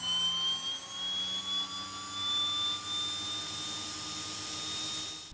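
Turbine aircraft engine whine spooling up: a high whistle that rises in pitch and levels off into a steady tone over a lower hum, then cuts off abruptly near the end.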